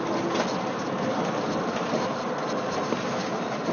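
Steady road and wind noise inside a car moving on a highway.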